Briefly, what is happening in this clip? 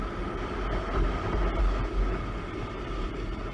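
KTM RC 200 motorcycle's single-cylinder engine running at a steady cruising speed, under heavy wind rumble buffeting the microphone.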